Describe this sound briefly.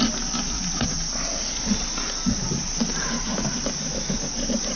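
Filleting knife working through a fish on a plastic cutting board.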